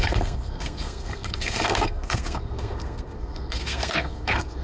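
Sheets of a paper manual rustling as they are handled and turned: a few short crinkles just after the start, around one and a half seconds in and around three and a half seconds in.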